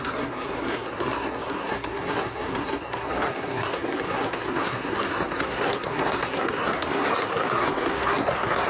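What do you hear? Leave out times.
Wooden model engine running under electric-motor drive.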